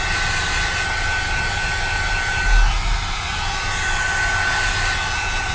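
Hot air brush (a small hair dryer) blowing steadily, with a thin high whine from its motor that drops out about two and a half seconds in, together with a brief low thump, and returns a second or so later.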